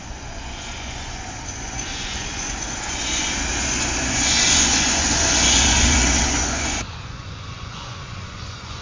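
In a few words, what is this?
car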